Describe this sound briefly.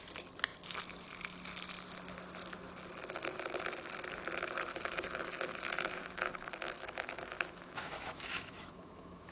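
Plastic food packaging being handled: crinkling and tearing of packets, with scattered clicks.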